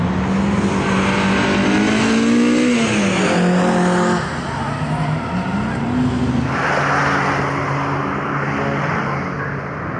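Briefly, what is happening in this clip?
Ford Focus RS Mk1's turbocharged 2.0-litre four-cylinder engine revving hard through the gears as the car is driven sideways through corners, its pitch climbing and falling with each shift and lift, with tyre squeal at times.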